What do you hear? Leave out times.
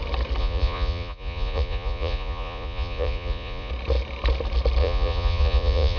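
Wind buffeting the microphone of a GoPro on a moving bicycle, a steady deep rumble, with tyre noise on pavement and small clicks and rattles from the bike.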